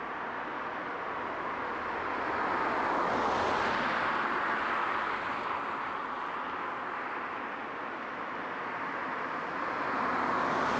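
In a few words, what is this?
car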